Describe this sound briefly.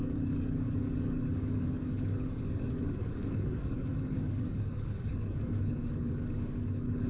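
Ford Mustang GT convertible's V8 engine and exhaust running at a steady cruise, the note rising and falling gently with the throttle.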